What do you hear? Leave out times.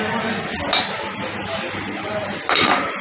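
A few light clinks of a lid against a glass jar as it is closed.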